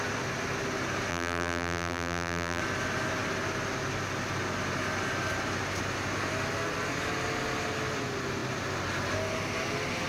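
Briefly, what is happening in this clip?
Motor vehicle engine and road noise heard from inside the cab.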